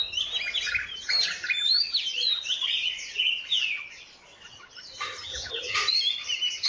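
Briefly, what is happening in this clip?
Many songbirds of mixed kinds singing and chirping at once, a dense tangle of quick high notes and warbles.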